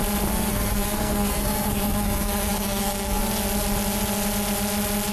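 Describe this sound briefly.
DJI Phantom 2 quadcopter's motors and propellers buzzing steadily in flight, heard close up through the GoPro camera mounted on it, over a rush of wind noise.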